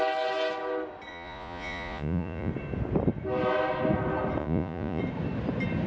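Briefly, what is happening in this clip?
Locomotive air horns sounding chords of several notes, in a run of separate recordings cut together.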